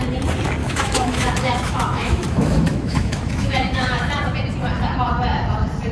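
A horse's hoofbeats on the soft surface of an indoor arena as it passes close by, with a woman's voice talking over them.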